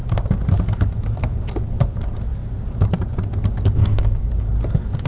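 Typing on a computer keyboard: a run of irregular key clicks as a line of code is entered, over a steady low hum.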